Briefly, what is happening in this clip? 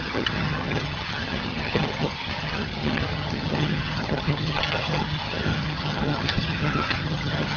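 Trek Fuel EX 8 full-suspension mountain bike being ridden along a dirt singletrack: steady rolling tyre and bike noise with wind buffeting the microphone, broken by frequent small knocks and rattles from the bumpy trail.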